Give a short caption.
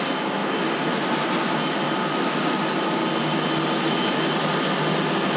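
Three 90 class diesel-electric locomotives, each with an EMD 16-710 sixteen-cylinder two-stroke engine, approaching and passing beneath, their engine drone growing steadily louder.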